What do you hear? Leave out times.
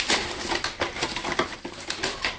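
Cardboard and plastic packaging of a Pokémon card collection box rustling and crinkling as it is opened and handled.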